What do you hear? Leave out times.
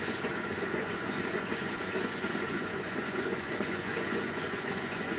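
Aquarium aeration bubbling steadily: a constant rush of air bubbles streaming up through the tank water, over a steady hum, with a few brief ticks.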